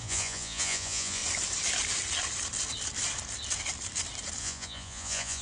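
A dog licking peanut butter off a plastic-wrapped canvas: quick, irregular wet tongue smacks and clicks, several a second.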